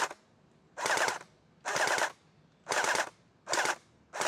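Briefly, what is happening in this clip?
Splat-R-Ball electric gel blaster, with a metal-geared gearbox and an M90 spring, firing again and again.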